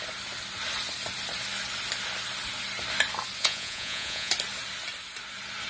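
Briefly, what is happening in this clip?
Cubes of squash being stirred in a hot aluminium pot with sautéed onion, garlic and ginger: oil sizzling steadily, with a handful of sharp taps and scrapes of the spatula against the pan.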